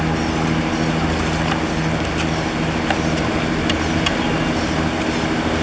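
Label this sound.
boat engine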